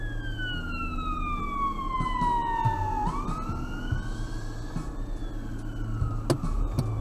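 Ambulance siren wailing in slow sweeps, falling over about three seconds and then rising again, over a steady low hum. A single sharp click about six seconds in.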